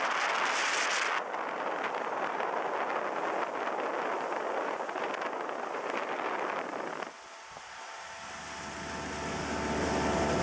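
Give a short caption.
Motorboat under way on a lake.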